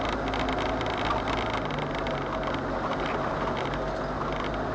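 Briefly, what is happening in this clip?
Jeep Wrangler engine running under load up a steep dirt hill climb, heard loud from inside the cab, its pitch shifting in steps, with frequent knocks and rattles from the rough, rocky track.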